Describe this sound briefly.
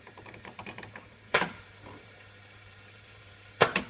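A quick run of small clicks.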